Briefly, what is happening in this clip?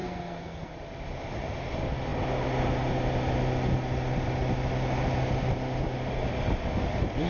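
Suzuki Bandit 600's inline-four engine running under way, with wind and road noise. Its note falls slowly as the bike slows, jumping up briefly in pitch a few times.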